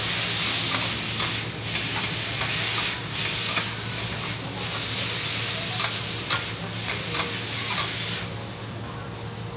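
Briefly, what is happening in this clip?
Yakisoba noodles sizzling on a flat-top steel teppan griddle, with metal spatulas clacking and scraping against the steel as the noodles are turned and pressed.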